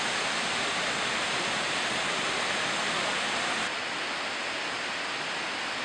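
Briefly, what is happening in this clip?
Steady rushing of a swollen, silt-laden river in full flood.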